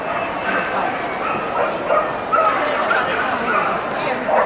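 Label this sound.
dog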